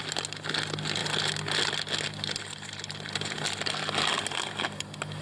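Plastic bag of dried pasta crinkling and rustling as it is handled and tipped over a pot, with scattered irregular clicks and rattles.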